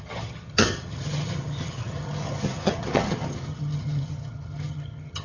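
Kitchen handling noise: a plastic bag rustling and a few sharp knocks against a nonstick frying pan as fresh herbs are taken from the bag and put into the dry pan. The loudest knock comes about half a second in, and a steady low hum runs underneath.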